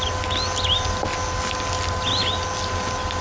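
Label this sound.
bird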